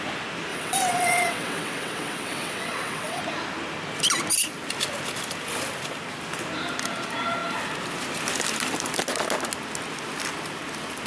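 Macaque monkeys giving brief, squeaky, meow-like calls, one at the very start and another about a second in. A few sharp clicks and knocks come in between, the loudest about four seconds in.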